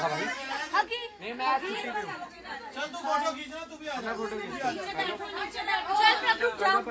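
Several people talking over one another, adults and children, in a room.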